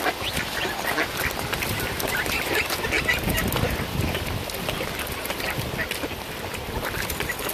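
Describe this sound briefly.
A mixed flock of mallard ducks and mute swan cygnets calling in short bursts of quacking and chatter, recurring several times.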